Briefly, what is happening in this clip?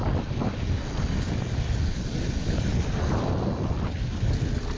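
Wind buffeting the handlebar camera's microphone as a Cube Reaction GTC cross-country mountain bike rolls fast over leaf-covered dirt singletrack, with frequent rattles and knocks from the bike over rough ground.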